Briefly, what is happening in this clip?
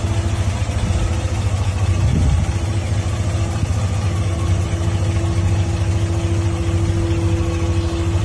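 1960 GMC Suburban's engine idling steadily, with a constant low rumble and a steady hum.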